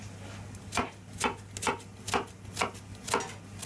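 Kitchen knife slicing through a peeled onion onto a plastic cutting board: seven sharp knocks, about two a second, starting about a second in.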